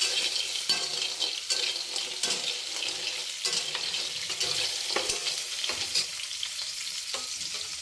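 Rui (rohu) fish steaks sizzling as they shallow-fry in hot oil in a frying pan, with small pops and light ticks of a flat spatula nudging and turning the pieces.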